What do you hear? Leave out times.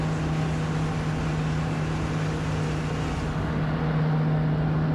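Wakesurf boat's inboard engine running at a constant towing speed, a steady unchanging drone, over the continuous rush of the churning wake.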